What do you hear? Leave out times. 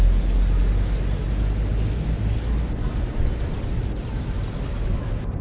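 Outdoor ambience.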